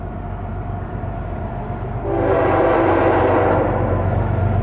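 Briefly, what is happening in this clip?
GE ES44C4 diesel locomotive approaching a grade crossing, its engine rumble growing louder, as it sounds its air horn for the crossing in three blasts.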